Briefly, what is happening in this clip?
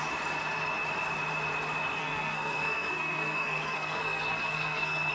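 HO-scale model coal train running on the layout's track.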